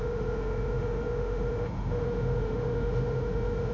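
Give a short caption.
Phone ringback tone through a smartphone's loudspeaker while a call waits to be answered.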